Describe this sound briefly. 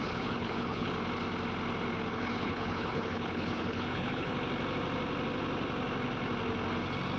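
Diesel engine of an ACE hydra crane running steadily while its hydraulic boom is raised and telescoped out.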